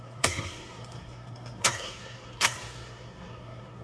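Three sharp knocks from the metal tubing and bolts of a volleyball setting trainer's frame being handled during assembly, the second and third closer together, over a steady low hum.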